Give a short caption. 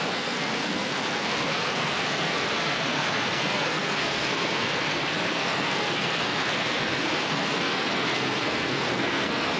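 Small waterfall, a loud, steady rush of falling water.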